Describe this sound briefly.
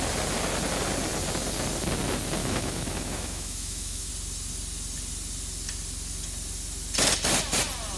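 Heavy-duty pneumatic impact wrench hammering on the lug nuts of a semi truck's front wheel as they are loosened for a tire change.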